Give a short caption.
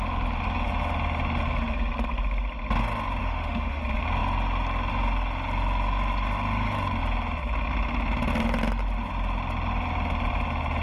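Kawasaki KLR 650's single-cylinder engine running loud through a GPR aftermarket exhaust with a short dB killer while riding at city speed. The engine note rises and falls, with a few brief dips along the way.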